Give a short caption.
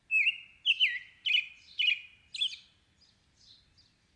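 American robin singing: about six bouts of short whistled phrases, several notes each.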